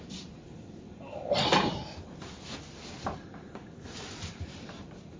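Welded-steel rock tumbler frame being set down and moved on a wooden workbench: a scrape about one and a half seconds in, then a few soft knocks and rustles.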